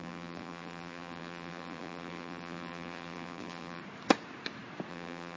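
Tennis serve: a faint knock of the ball being bounced, then a sharp, loud crack of the racket striking the ball, followed within the next second by two fainter knocks as the ball lands and is hit back. A steady outdoor hiss sits underneath.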